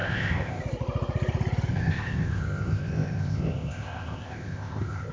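A small motorcycle engine running close by, its firing a fast, even pulse.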